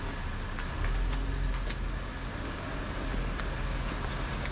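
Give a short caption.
Street traffic ambience.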